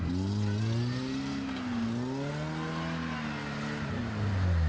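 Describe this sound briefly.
Lada Niva engine revving hard again and again while the car is bogged in the mud trying to climb out.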